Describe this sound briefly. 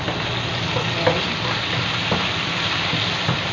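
Cherry tomatoes sizzling in hot rendered pork fat in a frying pan as a wooden spatula stirs them, with a few light knocks of the spatula against the pan.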